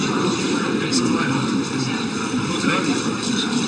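Indistinct chatter of many overlapping voices over a steady background rumble, with a couple of brief clicks, one about a second in and one near the end.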